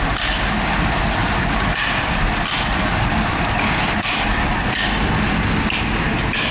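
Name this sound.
factory machine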